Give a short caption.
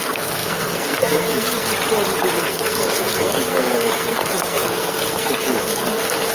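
Water rushing and trickling along a sailboat's hull as it motors slowly into harbour, over a steady hum from its auxiliary engine.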